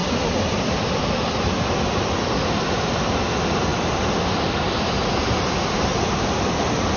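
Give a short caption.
Waterfall with white water pouring over rocks: a loud, steady, even rush of water that doesn't change.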